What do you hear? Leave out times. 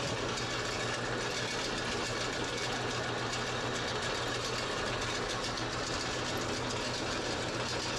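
Belt-driven motorized meat grinder running steadily with a constant hum as raw pork is fed through it and ground.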